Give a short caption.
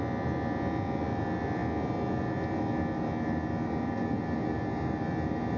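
Airbus A321-200's jet engines heard inside the cabin from a window seat over the wing: a steady, loud roar with several held tones running through it, during the climb-out after takeoff.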